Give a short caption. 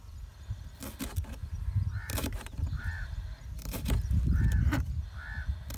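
Kitchen knife chopping green onion stalks on a plastic cutting board: a run of sharp, unevenly spaced knocks as the blade cuts through to the board. Crows caw several times in the background.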